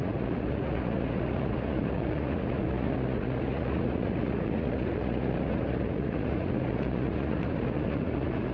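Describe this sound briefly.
Sea-Doo RXT-300 jet ski, with its supercharged Rotax 1630 ACE three-cylinder engine, running steadily under way. It makes a dense, even roar, heaviest in the low end, that holds without change throughout.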